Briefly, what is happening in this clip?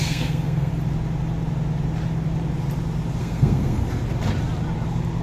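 Heavy diesel engine idling steadily.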